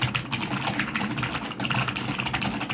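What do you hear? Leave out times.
Fast, continuous typing on a Logitech G513 mechanical keyboard with Romer-G Tactile switches: a dense clatter of keystrokes, broken by a few brief pauses.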